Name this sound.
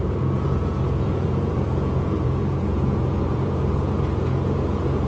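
rumble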